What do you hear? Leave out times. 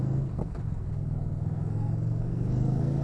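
Indian Challenger motorcycle's V-twin engine accelerating through the gears.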